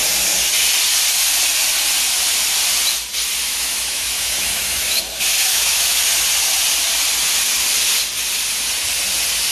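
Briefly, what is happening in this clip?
Carpet-extraction wand on an Everest 650 extractor, spraying and vacuuming across carpet tiles.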